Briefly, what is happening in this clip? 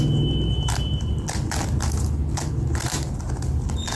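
Plastic 3x3 Rubik's cube being turned quickly by hand during a speed-solve, its layers clicking in an irregular run of sharp clacks.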